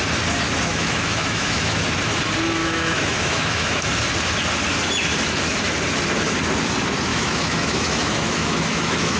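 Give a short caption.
Holstein Friesian dairy cows calling now and then in short, low moos over a steady background noise.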